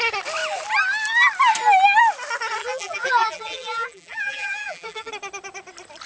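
Young children's high-pitched squeals and shouts without words, several drawn-out cries, with a quick run of short pulsing calls near the end.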